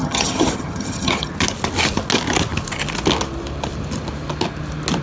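Irregular clicks, knocks and scuffs of roller skates and inline skates clattering on concrete as the kids stumble and crawl at the edge of the grass, with rustling between the knocks.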